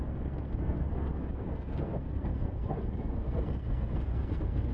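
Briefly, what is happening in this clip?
Sportbike engine running steadily at low revs while riding slowly on a gravel road, with the crunch and ticking of loose gravel under the tyres.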